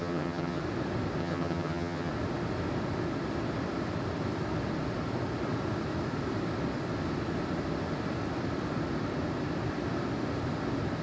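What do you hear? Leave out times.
Steady, even rush of creek water flowing through the canyon.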